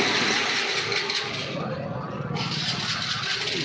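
Busy street noise: chatter of a crowd mixed with a motor vehicle running close by.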